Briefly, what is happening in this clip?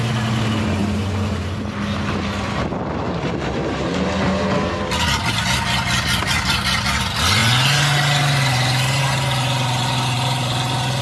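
Racing powerboat engine running.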